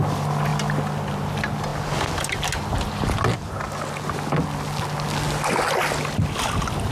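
Fishing boat sounds: a steady low motor hum that stops about six seconds in, with scattered knocks on the boat and a short rushing noise about five and a half seconds in.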